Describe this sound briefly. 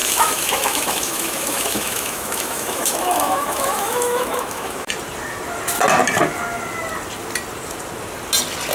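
Water poured from a jug in a thin stream, among a few sharp clinks of metal pots and lids.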